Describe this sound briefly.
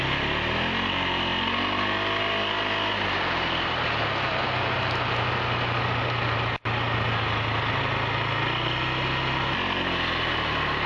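ATV (quad bike) engine running steadily while the quad is ridden.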